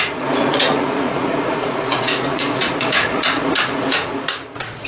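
Hand hammer striking a hot iron strap against the bowl of a forged ladle on the anvil: a steady series of sharp metallic blows, about three a second. The strap is being shaped tight around the bowl.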